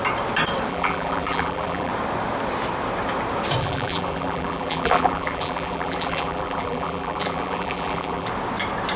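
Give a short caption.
Steel spanners and an Allen key clinking against each other and against the brake caliper as a tight 7mm hex caliper bolt is worked loose.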